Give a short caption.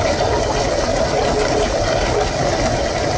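A pot of gravy simmering on the stove: a steady, low bubbling with a few faint clicks.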